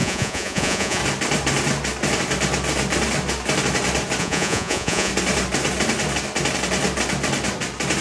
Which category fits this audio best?
Soundscapes > Urban